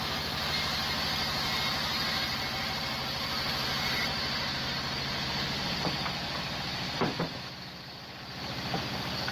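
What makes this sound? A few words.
band saw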